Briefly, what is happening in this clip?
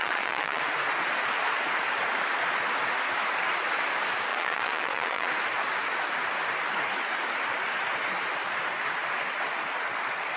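A large audience applauding steadily in welcome.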